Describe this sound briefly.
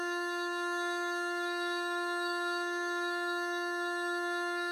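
A steady buzzy test tone from a speaker, of the kind used to shake sand into cymatic patterns, held at one mid pitch without change.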